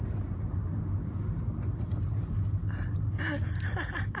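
Steady low road rumble and tyre noise heard inside a moving car's cabin, with a few short voice sounds near the end.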